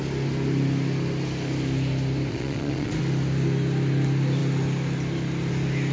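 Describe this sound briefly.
Steady low machine hum at one unchanging pitch, like an engine running at idle.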